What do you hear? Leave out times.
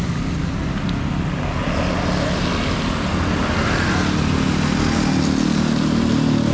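Motorcycle traffic on a city street: steady engine noise.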